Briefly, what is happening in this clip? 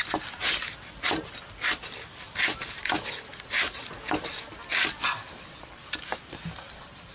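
Cleaver slicing lemongrass stalks on a wooden chopping block.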